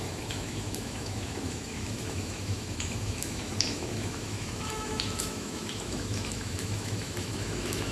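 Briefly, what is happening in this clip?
Potato-stuffed bread rolls deep-frying in hot oil in a steel kadhai: a steady sizzle full of small crackles.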